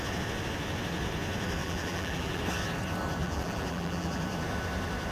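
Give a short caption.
Electric heat gun running with a steady blower rush while hot air is played over a vinyl seat cover to shrink out wrinkles.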